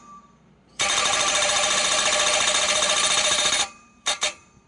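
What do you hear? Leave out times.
Eterra PDX-750E breaker-style hydraulic post driver on a tracked skid steer, hammering a flat 8-inch wooden post into the ground with rapid blows.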